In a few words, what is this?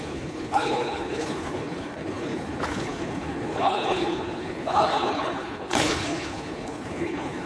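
marching footsteps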